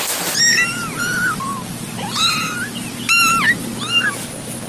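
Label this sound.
kitten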